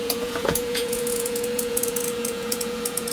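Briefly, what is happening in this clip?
Caulking gun laying a bead of silicone.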